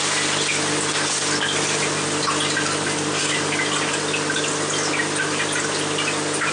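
Saltwater aquarium's circulating water: faint, irregular drips and small trickles over a low steady hum.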